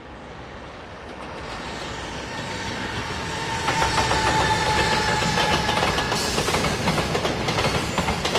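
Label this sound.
freight train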